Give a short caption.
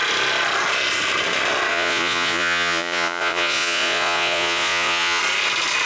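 Makita electric nibbler cutting through heavy corrugated tin sheet, its punch chewing through the metal in a loud, steady run.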